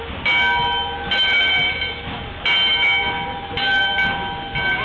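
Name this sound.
locomotive bell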